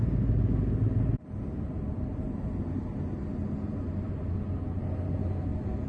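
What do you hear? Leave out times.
Engines running with road-traffic noise and a steady low hum.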